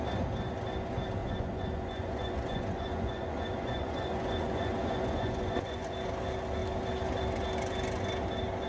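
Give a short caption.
DRS Class 37 diesel locomotives' English Electric V12 engines running with their characteristic growl as the locomotives move off.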